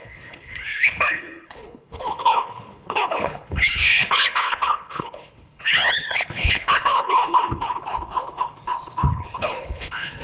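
A toddler laughing hard in several bouts, with short pauses between them.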